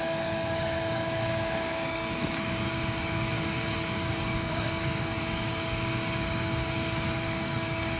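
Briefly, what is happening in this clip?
A bee vacuum's motor runs steadily with a constant whine, sucking a honey bee swarm through a hose into a screened box.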